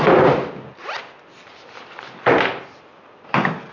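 A zipper pulled on a soft track bag, then two sharp plastic clacks as the latches of a hard-shell tool storage case are worked.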